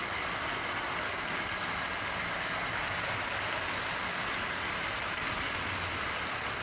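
00 gauge model train running along its track, heard from a camera riding on the train: a steady rushing hiss with a low hum and a few faint clicks of the wheels over the rails.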